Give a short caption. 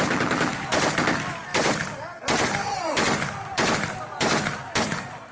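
Kalashnikov-type assault rifle firing.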